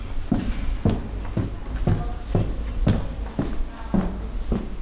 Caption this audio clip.
Sound effects > Human sounds and actions
Footsteps ascending the stairs in the library of the Faculty of Arts and Humanities at the University of Porto. Recorded with a Tascam DR-40X."
library, strair